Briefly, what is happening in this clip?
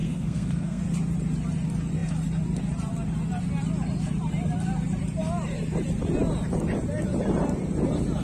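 Motorcycle engines running steadily under general crowd chatter.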